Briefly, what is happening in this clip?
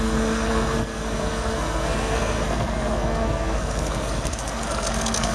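Kubota V3307 3.3 L four-cylinder turbo diesel of a Bobcat T630 skid steer running steadily with a constant hum.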